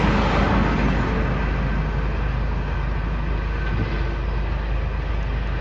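Steady low rumble of a car on the move: road and engine noise. A brief hiss near the end.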